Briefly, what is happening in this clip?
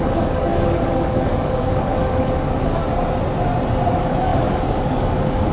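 Steady hum and rumble of engines and traffic at a bus station.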